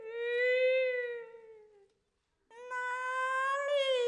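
A woman's voice drawing out Kunqu opera lines in long held syllables. The first held note slowly sags and fades about two seconds in, and after a short pause a second long, drawn-out phrase begins and rises slightly toward the end.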